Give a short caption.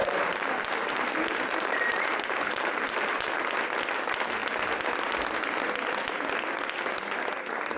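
Theatre audience applauding.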